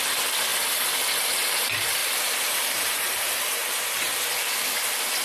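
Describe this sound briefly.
Chicken and green beans sizzling in a frying pan with the sauce just poured in, the sizzle slowly dying down. A wooden spatula stirring knocks sharply against the pan a handful of times.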